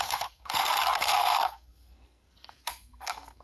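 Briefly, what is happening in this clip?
Plastic and diecast toy cars clattering and knocking against each other and the cardboard box as they are handled, a quick irregular run of clicks with short pauses.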